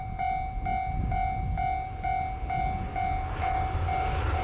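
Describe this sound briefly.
A level-crossing warning bell rings in a steady pulsing beat throughout.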